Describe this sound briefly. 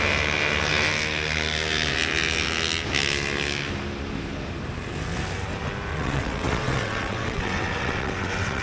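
Trials motorcycle engines running and being revved.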